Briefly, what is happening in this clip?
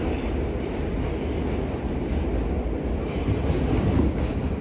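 R68 subway car running on the rails, heard from inside the car: a steady rumble of wheels and running gear.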